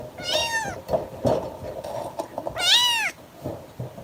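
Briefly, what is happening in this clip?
Six-week-old kittens mewing.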